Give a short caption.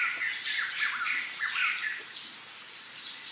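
Forest birds chirping in repeated short trills.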